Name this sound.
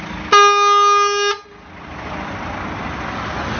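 vehicle horn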